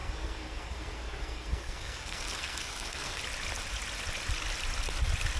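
Water running and splashing down a ribbed concrete drainage channel into a brook. It is a steady rushing hiss that grows louder toward the end.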